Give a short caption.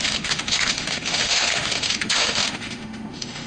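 Wrapper of a baseball card pack being torn open and crinkled by hand.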